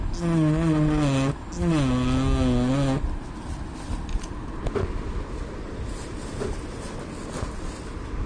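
Battery-powered engraving pen buzzing in two bursts of about a second each as its vibrating tip scratches marks into black paper, its pitch wavering slightly under the load. After that the buzz stops and only a couple of faint clicks remain.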